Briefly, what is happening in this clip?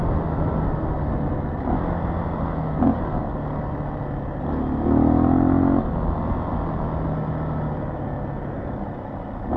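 Dirt bike engine running under way on a trail. The throttle is opened in several pulls, the pitch climbing as the bike accelerates, with quieter stretches of easing off between them.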